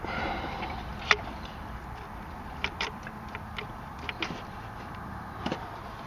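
Small metal parts clicking and clinking as hands work the starter pinion gear on its shaft and fit a pulling tool to it: a short scrape, then about half a dozen sharp, separate ticks, the loudest about a second in.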